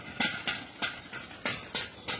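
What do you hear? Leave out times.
A pair of bullocks pulling a mulch-film laying implement.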